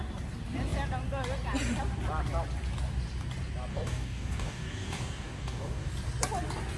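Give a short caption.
Badminton rackets striking a shuttlecock in an outdoor doubles rally.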